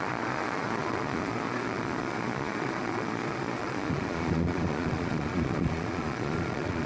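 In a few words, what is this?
dog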